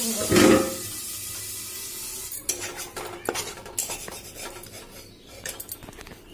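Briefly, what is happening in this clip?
Chitau pitha batter sizzling loudly on a hot pan.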